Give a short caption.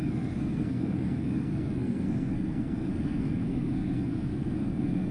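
Jet airliner cabin noise at a window seat in flight: a steady low rush of engine and airflow with a faint low hum under it.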